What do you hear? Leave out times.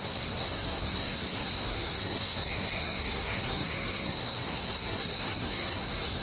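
Steady, high-pitched insect chorus.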